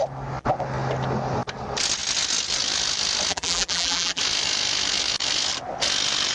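A power tool working on a car wheel's lug nuts during a roadside tyre change. It gives a steady low hum for a couple of seconds, then a loud even whir that starts abruptly, breaks off briefly about five and a half seconds in, and starts again.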